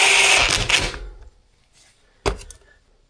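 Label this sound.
impact wrench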